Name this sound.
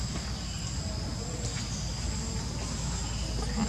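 monkey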